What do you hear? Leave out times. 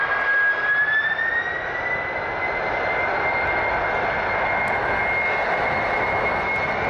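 Boeing 747 freighter's four jet engines at take-off power during the take-off roll.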